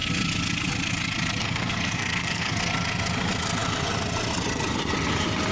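Diesel-electric locomotive engine running steadily as it hauls passenger coaches past, a continuous low engine sound with fine rapid pulsing.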